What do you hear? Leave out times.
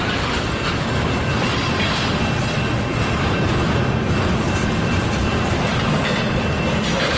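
Freight cars rolling past close by: a steady, loud rumble of steel wheels on the rails with a thin, steady high tone above it.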